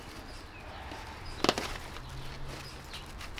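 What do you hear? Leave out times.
Fabric grass-catcher bag being worked by hand onto the mower bagger's metal frame: rustling and handling noise.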